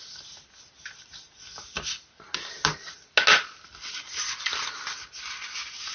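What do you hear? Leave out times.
Black cardstock being handled and pressed into place: faint paper rustling and sliding, with a few sharp taps.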